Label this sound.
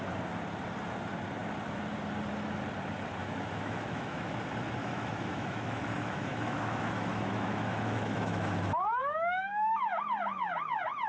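siren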